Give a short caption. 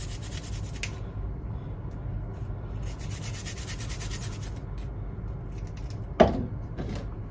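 Garlic cloves grated on a handheld plastic grater.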